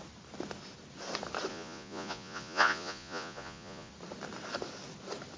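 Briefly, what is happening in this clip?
A sheet of paper being folded and creased by hand: soft rustling and sliding, with irregular sharp crinkles and clicks as the folds are pressed flat.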